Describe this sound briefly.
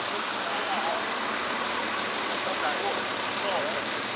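Steady city street traffic noise, an even hiss, with faint voices in the background.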